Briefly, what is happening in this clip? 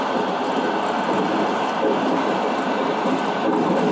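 Moving passenger train heard from inside the carriage: a steady running rumble with a few louder knocks of the wheels over rail joints.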